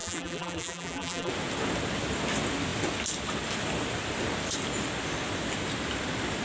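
A few short, sharp clicks and crackles from eating and handling a plastic water bottle, over a steady background hiss.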